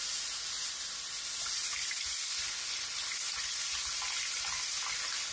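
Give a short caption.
Cold milk poured into a hot frying pan of toasted butter-and-flour roux, hissing and sizzling steadily as it hits the pan, with a few faint crackles.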